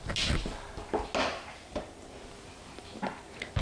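A USB-C cable plug being handled and pushed into a laptop's side port: a few faint clicks and knocks, the sharpest about one and a half seconds in.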